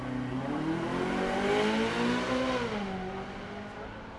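A car engine revving: its pitch climbs steadily to a peak about two and a half seconds in, then drops back as the sound fades.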